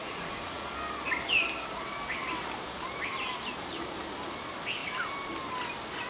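Birds calling: short chirps and sliding whistled notes that repeat irregularly, faint over a steady outdoor hiss.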